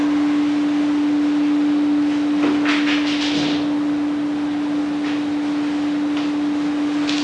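A steady single-pitch hum that runs on without change, with a short burst of hiss or rustle about two and a half seconds in and another near the end.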